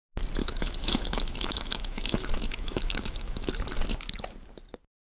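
Biting into and chewing a tortilla wrap filled with raw shredded cabbage and carrot: crisp crunching with many small crackles. It starts abruptly about half a second in and cuts off suddenly near the end.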